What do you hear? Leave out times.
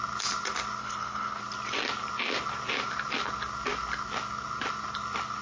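Crunchy rolled tortilla chips snapped by hand.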